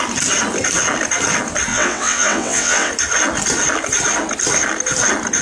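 Boots of a squad of marching soldiers striking a wet parade ground, a run of repeated footfalls.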